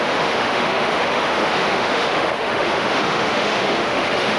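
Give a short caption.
Sea water rushing and splashing along the hull of a fishing boat under way, with wind on the microphone.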